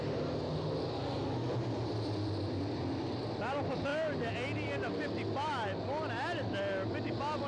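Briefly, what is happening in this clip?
A field of 602 Sportsman dirt-track race cars, each with a GM 602 crate V8, running hard around a dirt oval. The engine notes rise and fall steadily as the cars power through the turns and pass the grandstand.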